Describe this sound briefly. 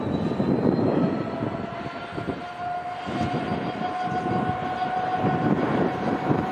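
LNER Azuma high-speed train approaching and passing at speed.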